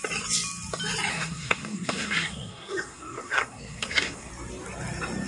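A metal spoon stirring dry fish fry in a clay pot, scraping and knocking against the pot in irregular clinks.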